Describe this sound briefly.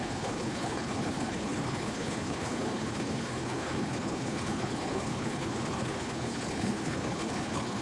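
Cessna 172's four-cylinder Lycoming IO-360 engine and propeller running at steady power, heard as a constant drone inside the cabin with a faint steady hum.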